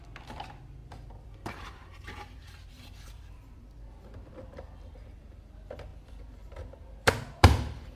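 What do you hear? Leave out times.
Hard plastic toy kitchen parts handled and fitted together: scattered light clicks and knocks.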